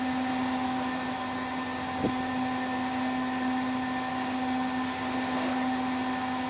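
Steady hum of ship's deck machinery: a low drone with a higher whine held level, and one faint knock about two seconds in.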